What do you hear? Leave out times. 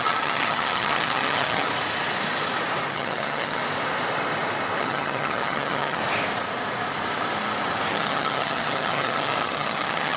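Peterbilt 389 car hauler's diesel engine idling steadily, with a thin steady whine above the engine note.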